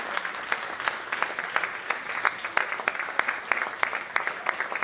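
Audience applauding, many hands clapping at once at an even level.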